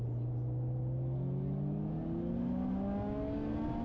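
Subaru Impreza WRX STI's turbocharged flat-four engine, heard from inside the cabin, accelerating under load. Its note holds steady for about a second, then rises steadily in pitch as the revs build. Wet-road tyre and rain noise runs underneath.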